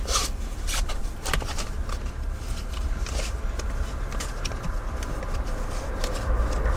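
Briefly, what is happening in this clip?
Foam pool noodle being worked onto a metal cot bar by hand: irregular soft scuffing and rustling with scattered small clicks.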